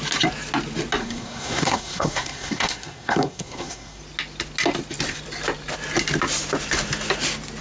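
Scattered small metallic clicks, taps and scrapes as a screwdriver works the steel and brass parts of a vintage Setra pump-up air rifle apart. A part held tight by a new seal is being eased out.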